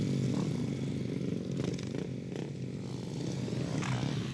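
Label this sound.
motorcycle engine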